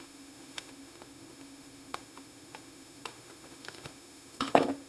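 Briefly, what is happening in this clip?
Scissors snipping and clicking through plastic packaging in irregular cuts.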